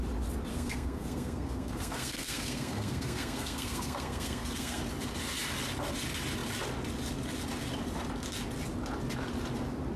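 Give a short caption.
Scattered light taps, clicks and rustles of flower stems being handled and pushed into an arrangement in a container, over a faint steady low hum.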